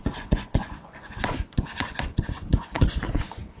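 Stylus on a tablet-PC screen while handwriting words: a run of light, irregular clicks and taps with faint scratching between strokes.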